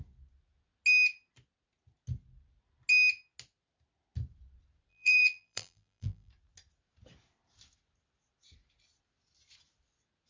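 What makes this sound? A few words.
spot welder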